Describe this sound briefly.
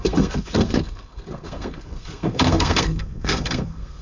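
Wind rumbling on the microphone on an open boat.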